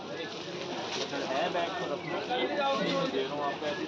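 Indistinct voices talking in a busy market shop, with general background bustle.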